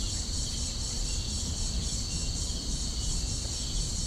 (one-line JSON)
{"title": "Maweni Farm, Soni, nr Lushoto, Tanzania - behind the house - inhabited landscape 2", "date": "2011-12-08 18:00:00", "latitude": "-4.86", "longitude": "38.38", "altitude": "1284", "timezone": "Africa/Dar_es_Salaam"}